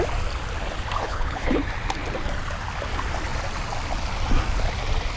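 Steady trickle of flowing water, broken by a few short splashes as a hooked bass thrashes at the surface against the rocks while it is landed by hand.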